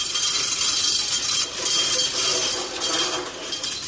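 Metal roller shutter door rattling as it is pulled down to close, a continuous metallic clatter that fades near the end as the shutter comes down.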